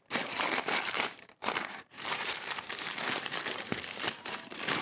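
Paper burger wrapper being crumpled and pulled open by hand, a dense crinkling with three short pauses in the first two seconds.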